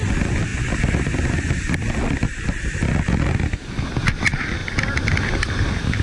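Steady rush of water pouring over a dam spillway, mixed with wind buffeting the microphone. A brief falling shout comes right at the start, and a few sharp clicks sound about two-thirds of the way through.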